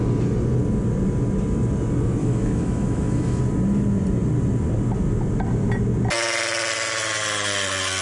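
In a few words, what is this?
power tool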